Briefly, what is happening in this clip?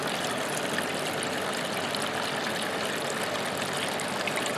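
Water trickling down through a homemade evaporative cooler's pad and dripping into the reservoir below, over a steady electric motor hum.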